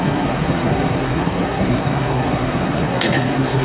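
Steady fan-like whir in a small room, with one short metallic scrape near the end as a steel journal scratch hook touches a tin can.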